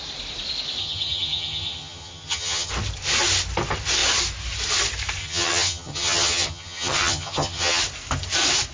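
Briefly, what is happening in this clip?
Birds singing in a forest.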